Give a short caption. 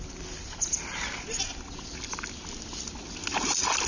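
A cast net swung and thrown.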